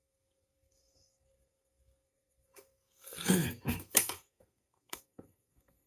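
Handling noise: about three seconds in, a second-long rubbing scrape with a falling pitch, then a few sharp knocks. A faint steady hum runs underneath.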